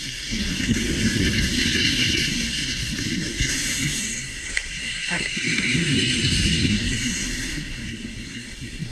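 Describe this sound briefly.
Scuba diver breathing through a regulator underwater.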